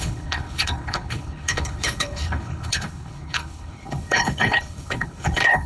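BMW E90 front brake caliper being worked off the pads and disc by hand: a string of irregular metal clicks and taps, turning into louder clinks with a short metallic ring over the last two seconds, the loudest about five and a half seconds in.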